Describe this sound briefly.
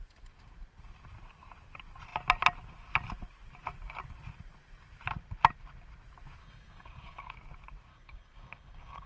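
Water lapping and slapping close to the microphone, with irregular sharp clicks and splashes.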